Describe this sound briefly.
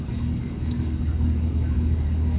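Hampton Bay Wellston ceiling fan running with a steady low hum.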